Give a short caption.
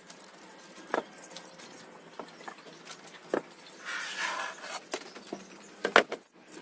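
Light knocks, taps and scrapes of wooden boards being handled and laid on a work table.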